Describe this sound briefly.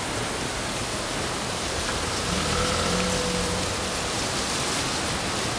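Steady, even hiss of outdoor background noise, with no distinct bird calls.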